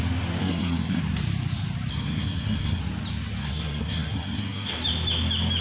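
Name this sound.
bird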